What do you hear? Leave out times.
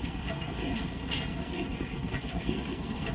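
1905 Hornsby-Akroyd 6.5 hp single-cylinder hot bulb oil engine running steadily with a regular beat.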